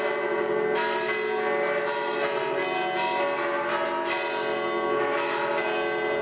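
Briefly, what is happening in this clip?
Church bells pealing loudly: a fast, uneven run of many strokes from several bells, their tones overlapping and ringing on without pause.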